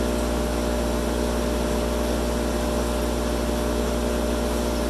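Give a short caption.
Steady machine hum: a low drone with a few steady higher tones over a faint hiss, unchanging throughout.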